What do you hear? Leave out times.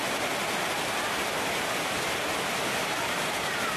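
A steady, even rushing hiss that does not change.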